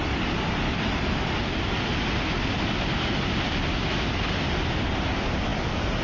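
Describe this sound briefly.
A large waterfall rushing steadily: a heavy volume of white water pouring over a rock ledge into a gorge, giving an even, unbroken rushing noise.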